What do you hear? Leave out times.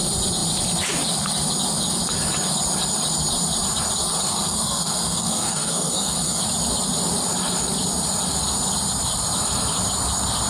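Evening insect chorus: a steady high trill with a fast, even pulse.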